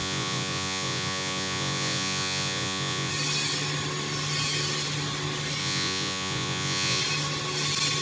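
Puffed-snack food extruder and its electric drive running steadily: a constant low hum with a thin steady whine above it and a hiss.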